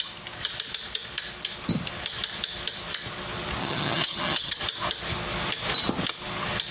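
Barnett crossbow crank cocking device being wound by its handle, clicking quickly and steadily as it draws the string back toward cock.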